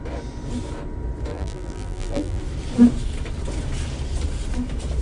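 Cab of a Mack LR Electric battery-electric refuse truck moving slowly in reverse: low drivetrain and road rumble with a thin, steady whine from the electric drive, light rattles and clicks, and one brief louder blip about two and a half seconds in.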